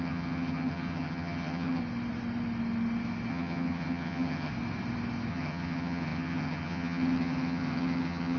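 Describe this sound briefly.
New Holland FX58 self-propelled forage harvester chopping maize alongside a tractor: a steady machine drone with a held hum.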